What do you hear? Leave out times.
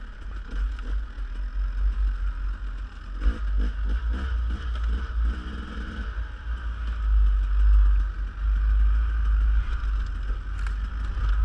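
Dirt bike under way on a trail: the engine runs steadily, with heavy wind buffeting on the microphone.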